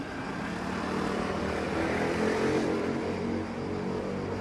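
A motor vehicle's engine passing close by, getting louder to a peak about two to three seconds in and then fading.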